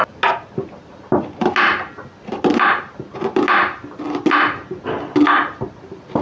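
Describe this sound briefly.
Kitchen knife slicing a red onion on a wooden cutting board.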